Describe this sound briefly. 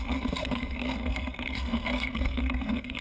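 Wind rumble over a GoPro camera riding on a mountain bike, with frequent rattling knocks as the bike and mount jolt over a bumpy dirt and grass trail.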